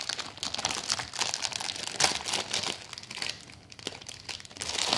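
Thin clear plastic bag crinkling and rustling as hands handle it, in irregular crackles that ease off a little past the middle and pick up again near the end.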